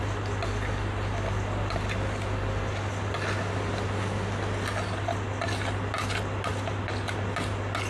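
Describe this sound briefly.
A metal spoon scooping granulated sugar off a plastic plate and tipping it into a glass.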